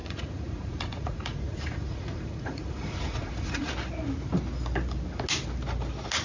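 Pelican hard plastic phone case being pressed and snapped onto an iPhone 8: faint scattered clicks of plastic handling, then two sharp snaps near the end as the case clicks into place.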